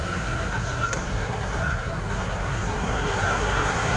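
Small 9-volt battery-powered electric motor of a homemade cardboard toy train running, a thin high whine that wavers slightly in pitch, over a steady low rumble.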